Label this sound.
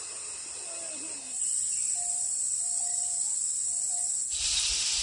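insect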